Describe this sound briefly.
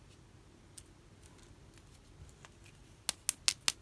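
Crisp, high clicks in quick runs of four to six, several times over: small plastic toy accessories being worked in the fingers.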